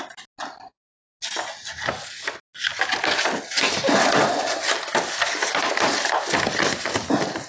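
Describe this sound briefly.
Paper cover insert rustling and crinkling as it is slid out of a plastic Blu-ray case and turned around, with sharp clicks from the case.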